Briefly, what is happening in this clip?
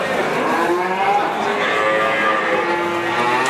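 Several calves mooing at once, their calls at different pitches overlapping without a break.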